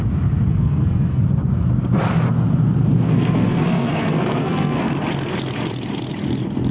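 Supermarine Spitfire's V12 piston engine running with a steady drone and occasional crackles.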